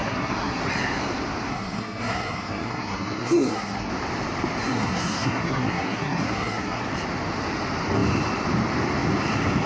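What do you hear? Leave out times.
Tsunami surge: churning seawater rushing over a rocky shoreline, a steady rumbling rush of water that goes on without a break.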